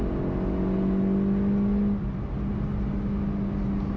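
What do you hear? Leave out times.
VW Golf GTI TCR's turbocharged four-cylinder engine pulling hard on track, its pitch climbing through the revs and dropping sharply at each upshift.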